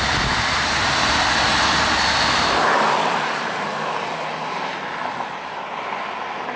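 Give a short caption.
Opel Astra Sports Tourer estate car driving past on a road.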